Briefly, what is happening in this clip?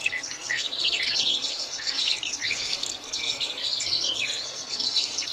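Dense chorus of a large flock of birds chirping and calling all at once, many short high chirps overlapping without a break.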